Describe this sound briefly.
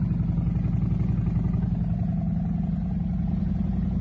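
A 2018 Harley-Davidson Freewheeler's Milwaukee-Eight V-twin runs through 4-inch DNA slip-on megaphone mufflers with a deep sound; the stock catalytic converters are still in place. It idles steadily.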